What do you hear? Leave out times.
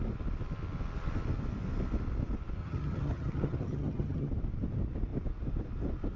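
Cagiva Mito two-stroke motorcycle ridden at speed, its engine heard under heavy wind buffeting on the rider's microphone.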